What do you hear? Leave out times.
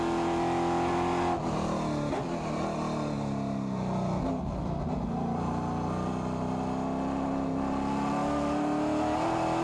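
Race car engine at racing speed, heard from inside the cockpit.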